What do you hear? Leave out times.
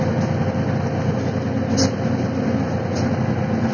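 Cabin sound of a Mercedes-Benz Citaro C1 Facelift city bus under way: its six-cylinder diesel engine running with road noise.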